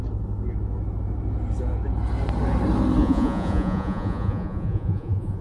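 Car engine idling, heard from inside the cabin as a steady low hum. In the middle a rush of passing traffic swells and fades.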